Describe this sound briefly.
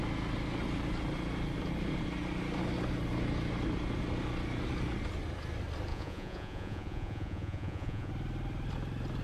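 Motorcycle engine running as the bike is ridden, heard from on board.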